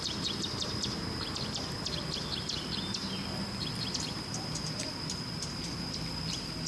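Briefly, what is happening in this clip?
Birds chirping in the background: a quick run of short, high chirps repeating over a faint steady high whine.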